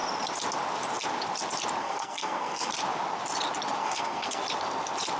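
Footsteps crunching through dry fallen leaves and twigs, an irregular run of crisp crackles.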